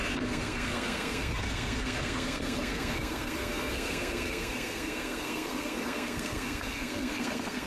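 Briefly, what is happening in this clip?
Mountain bike rolling along a dirt trail: wind rush on the bike-mounted or body-worn microphone over rolling tyre noise, with a steady hum.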